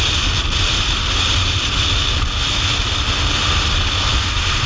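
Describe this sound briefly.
Motorcycle riding at a steady cruising speed, heard as constant wind rush and buffeting on the microphone with engine and road noise underneath, without any change.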